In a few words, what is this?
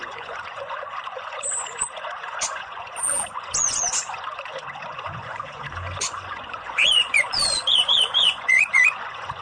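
orange-headed thrush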